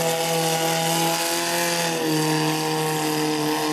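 Small garden pulling tractor's engine running at high, steady revs while it drags a weight-transfer sled, its pitch dipping slightly about two seconds in.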